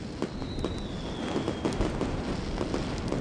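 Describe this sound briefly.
Fireworks and firecrackers going off: dense, irregular sharp cracks and pops over a steady rumble.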